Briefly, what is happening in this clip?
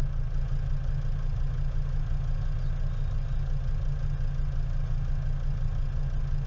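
Car engine idling: a steady low rumble that does not rise or fall.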